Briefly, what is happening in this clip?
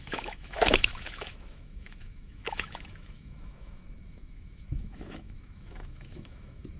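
Outdoor ambience of an insect chirping in a steady, even pulse.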